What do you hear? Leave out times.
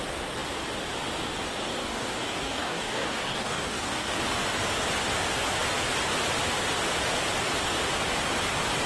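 Rushing airflow and turbine noise picked up by the onboard camera of an RC turbine jet in flight: an even rush with no distinct tones.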